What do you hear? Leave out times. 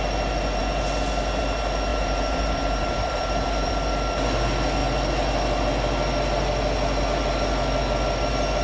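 EMD SD70ACE diesel-electric locomotive's 16-cylinder two-stroke 710 engine running at high idle while standing still: a steady low drone with constant whining tones over it.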